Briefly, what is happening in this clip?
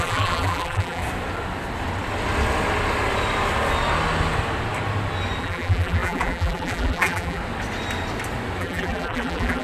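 Background noise.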